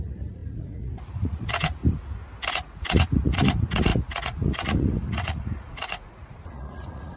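DSLR camera shutter firing repeatedly: about ten sharp clicks at uneven intervals, starting about one and a half seconds in and stopping shortly before the end.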